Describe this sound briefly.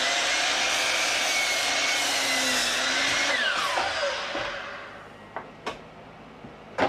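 Sliding compound miter saw running and cutting a wooden floor joist to length.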